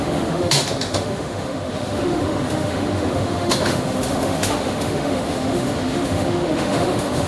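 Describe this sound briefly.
Metal tongs and a wooden spatula knocking and clinking against a stainless steel frying pan, a handful of sharp clicks over a steady low rumble of kitchen noise.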